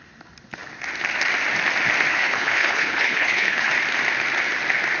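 Audience applauding: a few scattered claps about a second in, then steady, dense applause that eases slightly near the end.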